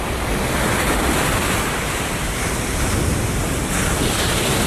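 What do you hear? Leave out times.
Atlantic surf breaking on a sandy beach.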